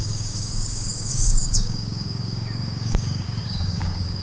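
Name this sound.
grassquit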